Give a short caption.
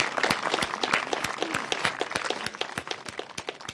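Audience applause.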